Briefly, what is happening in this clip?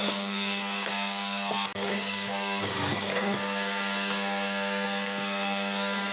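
A benchtop hollow-chisel mortiser's motor runs with a steady hum while the chisel is plunged again and again into pine, giving irregular knocks and scraping.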